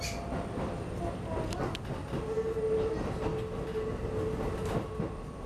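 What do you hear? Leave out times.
Keikyu New 1000 series electric train heard from inside the passenger car while running.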